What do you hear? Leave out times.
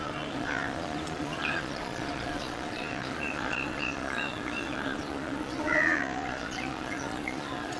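Birds calling: many short chirps and calls from several birds, scattered throughout, over a steady low hum.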